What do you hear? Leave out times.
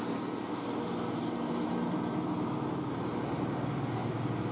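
Container truck's diesel engine pulling steadily up a climb and passing close by, its note dropping lower as it goes past.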